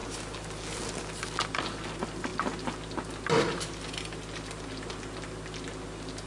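Dye bath simmering in a stainless steel pan on a gas stove: faint bubbling with scattered small pops and ticks, and one sharper click a little under three and a half seconds in.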